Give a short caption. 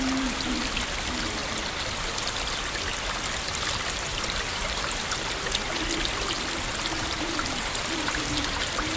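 A small stream flowing steadily.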